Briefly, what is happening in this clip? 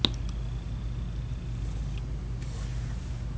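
A few small, sharp clicks and taps of painting supplies being handled on a hard work surface.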